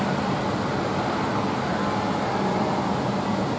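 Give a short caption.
Five church bells cast in 1903 by Giorgio Pruneri, tuned to an ascending E-flat major scale, swinging in a full peal. Their strokes overlap into a steady, continuous wash of ringing.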